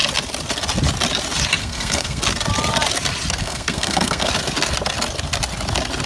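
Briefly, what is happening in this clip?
Small wooden cart drawn by two rams rattling and knocking as it rolls over a dirt road, with the rams' hooves clopping: a steady run of small irregular knocks.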